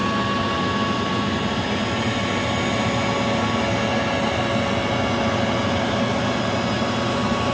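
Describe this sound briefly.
Router spindle on a small 3040 CNC machine cutting a circle into pine with an eighth-inch bit, giving a steady whine. Mixed with it is the steady rush of a shop vacuum drawing the dust off through the dust shoe.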